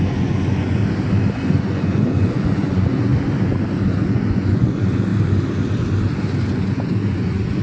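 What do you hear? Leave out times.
Yanmar combine harvester's diesel engine and threshing machinery running steadily while it harvests rice, a constant low drone.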